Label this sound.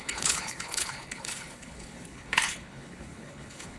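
sewing machine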